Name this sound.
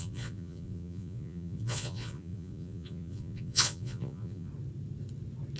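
slime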